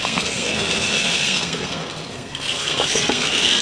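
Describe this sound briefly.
Electric R/C monster trucks racing on dirt: the whine of their motors and gearboxes rises and falls as they accelerate and slow. Several short knocks.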